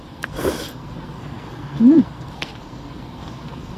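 A person slurping up a forkful of spaghetti noodles about half a second in, then a short hummed "mm" that rises and falls in pitch about two seconds in, the loudest sound, with chewing.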